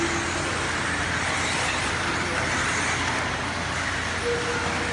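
Several electric RC buggies with 17.5-turn brushless motors running laps on an indoor dirt track: a steady hiss of motors and tyres on the dirt, with two brief steady whines, one near the start and one near the end.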